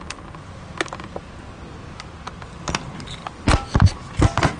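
A string of sharp clicks and knocks, a few scattered ones and then a louder cluster of several about three and a half seconds in.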